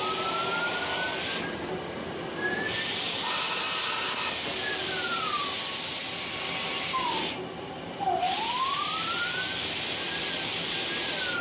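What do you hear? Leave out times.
Mazak Integrex i-100 Bartac-S CNC turning centre cutting a metal part, coolant spray hissing throughout.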